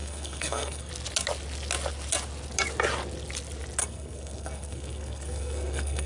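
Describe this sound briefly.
Spatula stir-frying diced chicken, carrots and green beans in a wok, with frying sizzle under it. The food is scraped and tossed in repeated strokes, and the spatula knocks sharply against the pan several times.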